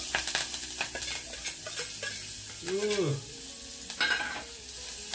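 Chopped onion, green chillies, curry leaves and ginger hitting hot spiced oil in a pressure cooker pan: the oil starts sizzling suddenly as they drop in and keeps frying steadily, with scattered clicks and scrapes of the plate and spatula against the metal pot.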